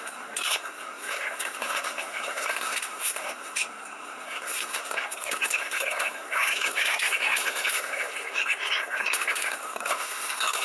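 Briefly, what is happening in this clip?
Small clicks, taps and scrapes of hand work with copper refrigeration pipe and fittings on a steel unit frame.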